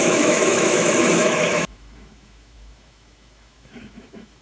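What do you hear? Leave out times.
Scattered clicks and knocks of a toothpaste tube and electric toothbrush being handled at a sink.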